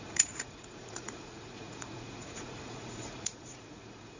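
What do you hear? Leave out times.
Small metal parts of a Kanger UniTank clearomizer clicking and scratching in the fingers as a shorted coil is swapped for a new one and the tank is screwed back together: scattered light ticks and scrapes.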